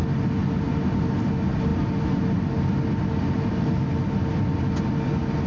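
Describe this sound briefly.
Cabin noise inside an Airbus A350-900 taxiing: a steady low rumble with a constant hum-tone and its higher overtone running over it.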